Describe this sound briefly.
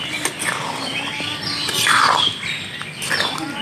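Birds chirping.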